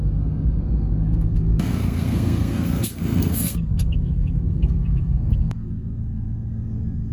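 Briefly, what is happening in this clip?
Car on the move, heard from inside the cabin: a steady low rumble of engine and road noise.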